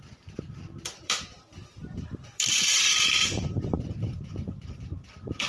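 Small hammer tapping nails into a wooden bird-cage frame: two sharp taps about a second in and two more near the end. Between them comes a loud hiss-like noise about a second long, the loudest sound.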